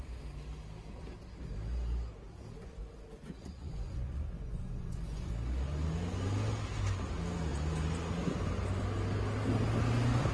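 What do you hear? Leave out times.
Small four-cylinder petrol roadster engine heard from the open cockpit with the top down.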